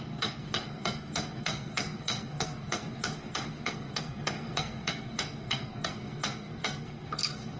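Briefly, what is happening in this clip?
Blacksmith's hand hammer striking red-hot knife steel on an anvil, forge-welding the two steels of the laminated blade. A single blow and a louder clank come first.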